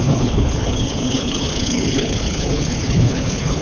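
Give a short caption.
Low, steady engine rumble while the crossing is closed, with faint short high chirps now and then.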